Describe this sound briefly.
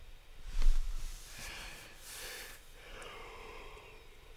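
A man sighing.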